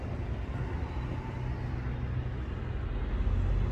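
Steady low rumble of road traffic, with a constant low engine hum underneath.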